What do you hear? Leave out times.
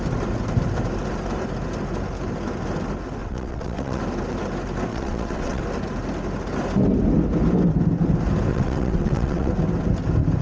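Steady rain with two rolls of thunder.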